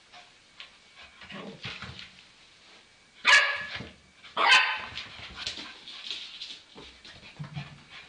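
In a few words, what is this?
dog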